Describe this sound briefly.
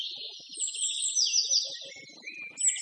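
Small songbirds chirping and singing throughout, mostly quick runs of short, high repeated notes, with a fainter, lower sound coming and going underneath.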